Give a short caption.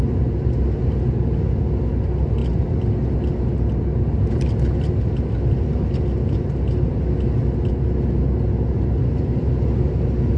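Engine running steadily with low road rumble, heard from inside a moving vehicle at a constant cruising speed.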